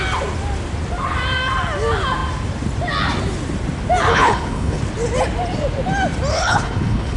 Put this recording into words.
Kids playing in the snow, mainly sledding. Kinderen spelen in de sneeuw, voornamelijk met sleeën. Internal mics Zoom H2